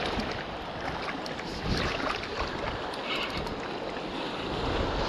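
Wind buffeting the microphone in uneven gusts over the steady wash of surf around the wading angler.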